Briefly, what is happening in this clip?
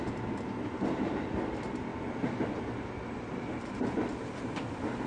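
Seibu Railway electric commuter train running, heard from inside the driver's cab: a steady running rumble with a faint tone, and wheels knocking at irregular intervals over rail joints and turnouts.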